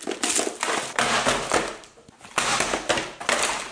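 Plastic wrap crinkling and a cardboard box of trading-card packs and small items being handled and tipped out, the contents clattering onto a wooden tabletop in two bursts of rustling with sharp knocks.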